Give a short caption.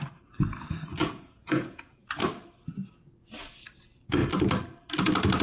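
Typing on a Geek GK61 mechanical keyboard with Gateron optical red (linear) switches. A few scattered keystrokes come first.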